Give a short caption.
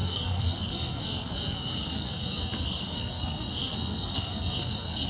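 Night insects, crickets, chirring steadily and high-pitched, with a faint low hum beneath.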